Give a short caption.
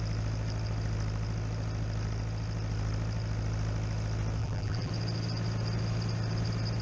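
International Harvester 845XL tractor's diesel engine running as it pulls a meadow harrow.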